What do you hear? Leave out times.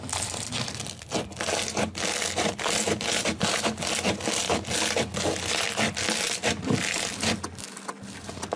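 Slime being squeezed and pressed by hand: a rapid, irregular crackle of small pops and clicks from green slime packed with foam beads.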